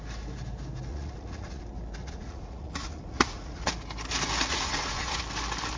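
Mostly quiet at first; about three seconds in come two sharp clicks, then a paper burger wrapper rustling and crinkling in the hands for about two seconds.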